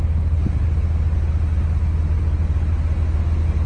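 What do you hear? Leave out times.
2002 Freightliner FL70 rollback truck's Cummins diesel engine idling steadily with a deep, even hum.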